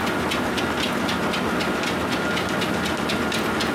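Horizon treadmill running with a steady motor hum and faint whine, and a dog's paws striking the moving belt in quick, slightly uneven footfalls, several a second. The belt is set to 3.0, a pace the dog is struggling to keep up with.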